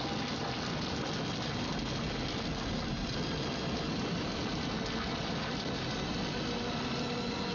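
Steady, dense sound of vehicle engines running.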